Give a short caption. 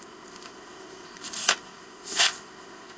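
Sharp metallic clicks and clinks of steel door hinges and screws being handled, with a few short bursts of a cordless Ryobi driver driving hinge screws into OSB. A steady hum sits underneath.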